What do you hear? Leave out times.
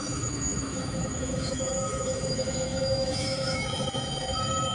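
Metra bilevel commuter train cars rolling past, their steel wheels squealing on the rails in several high tones that shift and overlap.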